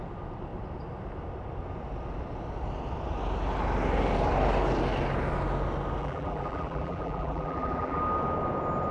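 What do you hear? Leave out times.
Boeing 747-400F freighter's four jet engines at takeoff power during the takeoff and climb-out.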